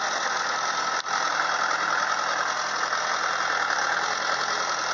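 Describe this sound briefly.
Old Komatsu hydraulic excavator's diesel engine running under load while the boom works.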